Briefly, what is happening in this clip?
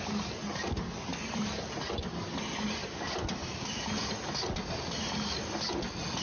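Automatic paper lid making machine running.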